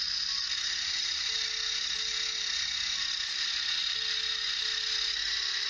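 Small electric motor driving the plastic gears, pulleys and driveshaft of a scale-model truck drivetrain: a steady high-pitched whirring.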